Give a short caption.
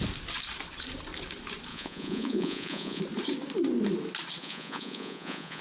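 Racing pigeons cooing over and over, several birds overlapping.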